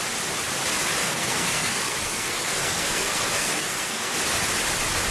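Steady, even hiss with no distinct events. Its level steps abruptly up and down several times.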